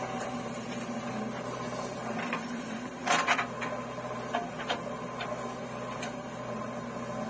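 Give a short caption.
JCB 3DX backhoe loader's diesel engine running steadily as it digs and loads soil, with several sharp knocks and thuds from the bucket and clods of earth landing in a trailer.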